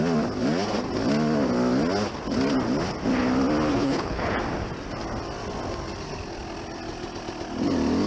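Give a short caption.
Dirt bike engine revving up and down over and over as it is ridden hard along a trail, the pitch climbing under throttle and dropping off on shifts and between bursts.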